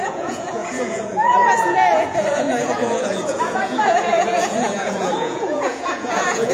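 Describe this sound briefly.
Several people talking over one another.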